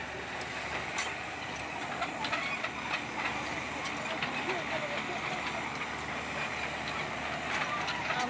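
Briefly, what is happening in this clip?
Diesel engine running steadily as a Komatsu tracked excavator moves on the road, its steel tracks clicking and clanking on the pavement, with another diesel truck idling.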